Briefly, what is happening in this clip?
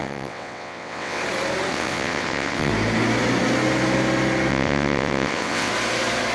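Engine of a truck-mounted crane running steadily, its pitch sliding up and down at times. The sound drops and changes abruptly several times.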